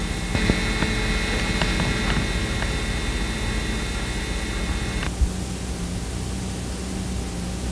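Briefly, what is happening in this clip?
Steady electrical hum with an even hiss from a VHS camcorder recording, broken by a few faint clicks.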